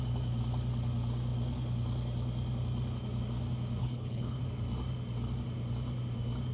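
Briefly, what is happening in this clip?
Pulling tractor's engine running steadily with a steady high whine over it, its note unchanging.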